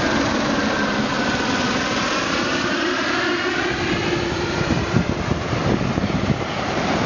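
An aircraft, most likely a helicopter, passing low overhead: a loud, steady rush whose pitch sweeps down and then back up as it goes by.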